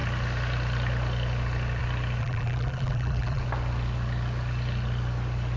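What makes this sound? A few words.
light aircraft engine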